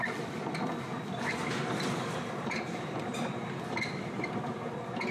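Container ship pitching into storm waves, heard from inside the bridge: a steady noise of wind and sea with a few scattered sharp clinks and knocks, the loudest about three and a half seconds in.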